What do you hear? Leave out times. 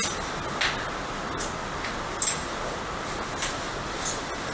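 Scattered light clicks and taps of small metal surgical instruments being handled over a paper drape, irregular, a dozen or so.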